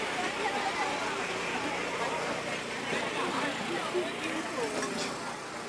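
Crowd hubbub: many voices talking at once around the microphone over a steady bed of city street noise.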